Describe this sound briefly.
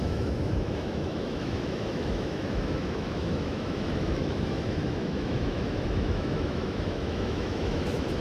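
Ocean surf breaking and washing over a lava-rock shoreline, a steady rush, with wind rumbling on the microphone.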